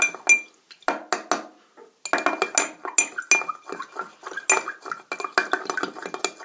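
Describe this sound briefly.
Metal knife tapping and scraping against the rim and inside of a drinking glass, shaking off a sticky spread that refuses to come off the blade. Quick runs of clinks, each with a short glassy ring.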